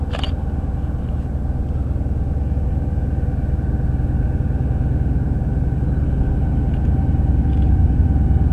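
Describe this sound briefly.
Irish Rail GM 071-class diesel locomotive (EMD 645 two-stroke engine) drawing near and passing close by.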